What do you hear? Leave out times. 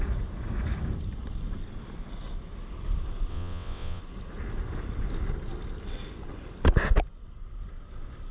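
Wind buffeting the microphone over open sea water on a stand-up paddleboard, a steady rough rumble.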